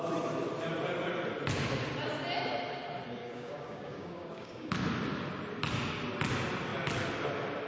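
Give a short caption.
Basketball bouncing on a gym floor, about six separate echoing thuds.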